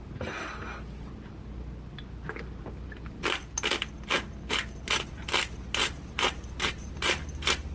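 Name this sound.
knife chopping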